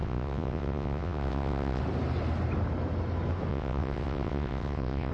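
Steady engine and road noise of a moving vehicle at road speed, with a strong low drone and wind buffeting the microphone.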